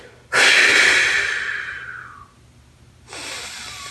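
A man taking slow, deep breaths close to the microphone as a controlled breathing drill. One long breath of about two seconds starts strong and fades. A softer breath follows about three seconds in.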